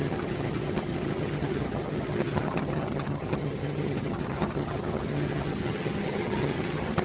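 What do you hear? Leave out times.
Passenger ferry under way at speed: its engines drone steadily, mixed with wind buffeting the microphone and the rush of water from the wake.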